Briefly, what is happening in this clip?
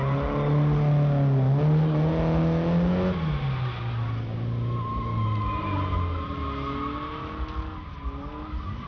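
Drift car's engine revving up and down with tyres squealing as it slides sideways.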